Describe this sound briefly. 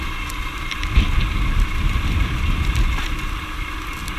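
Electric bike riding along a street: a steady whine from its motor over the rumble of tyres and wind.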